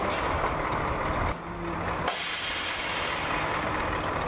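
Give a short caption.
Truck engines and fuel-pumping machinery running steadily during refuelling.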